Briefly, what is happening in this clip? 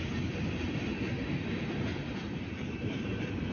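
Freight train of gondola cars rolling past, a steady noise of steel wheels running on the rail.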